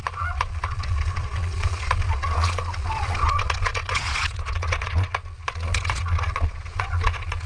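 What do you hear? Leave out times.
Wind buffeting the microphone of a camera mounted on a sailing dinghy, over the rush and hiss of water and spray along the hull as the boat drives fast through rough, gusty water. Short sharp slaps of spray and waves come throughout, with a wavering whistle in the wind.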